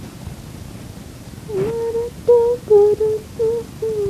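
A woman humming a tune with her mouth closed: a few short held notes that begin a little before halfway and move between two or three pitches.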